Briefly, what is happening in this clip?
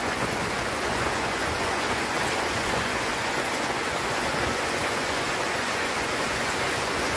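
Heavy rain falling steadily on the rooftop and the surrounding roofs.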